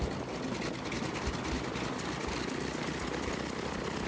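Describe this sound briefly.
Stearman biplane's radial engine running steadily, propeller turning, as the plane taxis.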